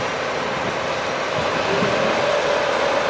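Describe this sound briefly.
Heavy diesel engine running steadily.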